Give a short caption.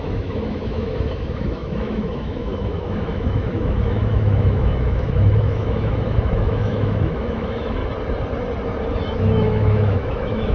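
A large herd of wildebeest crossing shallow water: a steady low rumble.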